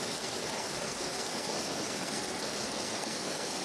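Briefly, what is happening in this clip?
Shuttleless terry towel looms running in a weaving shed: a loud, dense, steady clatter with no break.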